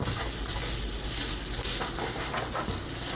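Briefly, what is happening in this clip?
Sliced ginger and onion sizzling in hot olive oil in a nonstick pan: a steady frying hiss, with the spatula scraping and tapping against the pan as the pieces are stirred.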